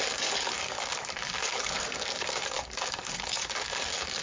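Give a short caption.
Crinkly plastic sweet bag crackling and crumpling in the hands as it is torn open, tearing awkwardly.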